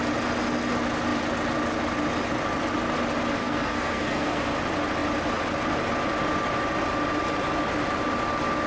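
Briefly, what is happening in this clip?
Steady mechanical hum of the large Ro-Ro passenger ferry Suzuran's engines and shipboard machinery as it comes alongside to dock.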